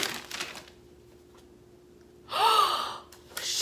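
Gift wrapping paper being torn and crinkled for under a second, then a short gasp-like vocal exclamation about two and a half seconds in.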